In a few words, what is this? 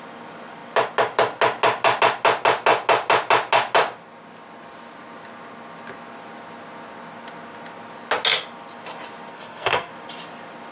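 workbench handling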